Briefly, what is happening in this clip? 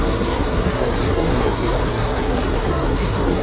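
Wind rushing over the camera microphone with rolling tyre noise from a gravel bike in motion, a steady loud rumble. A faint regular ticking runs through it.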